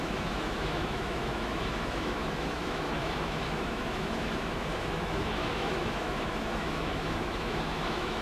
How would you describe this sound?
Soundscapes > Urban
The distant, monotonous humming of wind turbines on a cold day, near Vitteaux. Far away a tractor. 2 x EM272 mics